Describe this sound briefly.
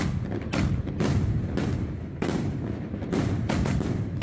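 A 200-shot aerial firework rack firing.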